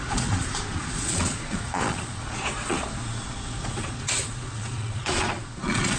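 Plastic rear cover of a 50-inch Riviera LED TV being lifted off and handled: a few sharp plastic knocks and clacks, the loudest about one and a half, four and five seconds in.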